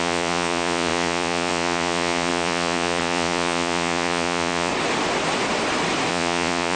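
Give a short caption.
Whitewater rapid of a large mountain river: the steady rush of churning water, even and unbroken throughout.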